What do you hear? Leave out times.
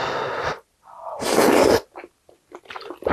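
Close-miked eating sounds: soft wet chewing clicks.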